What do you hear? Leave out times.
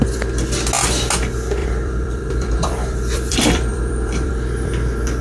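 Small hard objects clinking.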